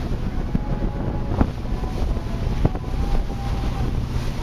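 Heavy wind buffeting the microphone aboard a moving boat, over a steady low rumble from the boat and the water. A few sharp knocks come through.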